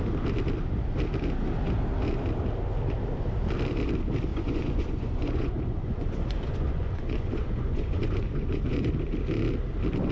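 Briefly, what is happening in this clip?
Wind blowing across the microphone of a camera riding on a moving bicycle: a steady low rumble broken by many short gusts.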